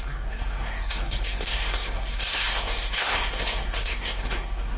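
Foil trading-card pack wrappers and cards being handled, crinkling and rustling faintly, with two louder crinkles about two and a half and three and a quarter seconds in.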